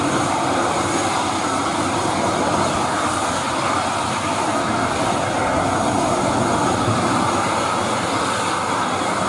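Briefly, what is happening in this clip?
ATR 72-600 turboprop engine running steadily while the aircraft stands parked on the apron, a constant even drone with no change in pitch or level.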